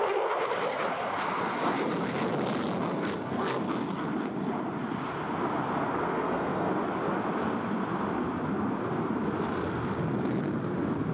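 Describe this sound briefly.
Sukhoi Su-27 fighter's twin AL-31F afterburning turbofans, a loud continuous jet rush as it manoeuvres overhead.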